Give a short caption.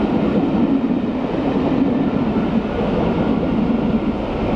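Rake of passenger coaches on a steam-hauled train running past close by: a steady, loud rumble of steel wheels on the rails.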